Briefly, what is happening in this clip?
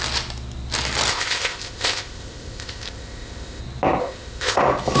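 Baking parchment crinkling and rustling as a freshly baked cake is lifted from its round metal tin.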